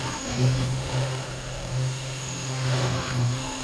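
Blade Fusion 180 electric RC helicopter flying: a steady high motor whine over the buzz of the rotors, its loudness swelling and dipping slightly as the helicopter moves about.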